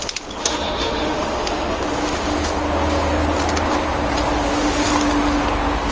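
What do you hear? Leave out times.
Steady low rumble of a running vehicle engine.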